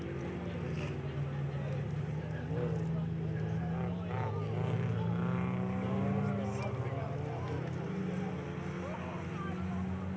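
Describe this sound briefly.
Engines of several folkrace cars racing on the circuit, their revs rising and falling and overlapping as the cars accelerate and lift off.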